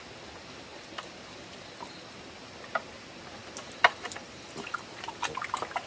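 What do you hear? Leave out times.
Small black pigs eating cooked wild-plant feed from a bamboo trough.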